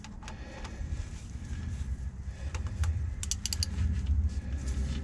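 Ratchet wrench with a Torx bit straining on the tight crankshaft sprocket bolt, a quick run of ratchet pawl clicks a little past halfway, over a low rumble.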